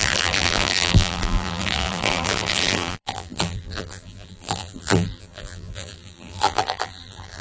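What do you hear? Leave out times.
Golden retriever biting and chewing raw vegetables with crisp crunches.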